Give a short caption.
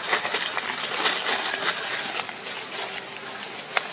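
Dry leaf litter rustling and crackling irregularly, with sharp snaps and ticks, as young long-tailed macaques wrestle and scamper over it.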